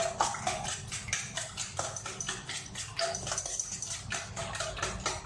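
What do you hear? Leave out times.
A metal spoon beating raw eggs in a stainless steel mixing bowl.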